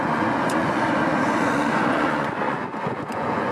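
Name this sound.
car engine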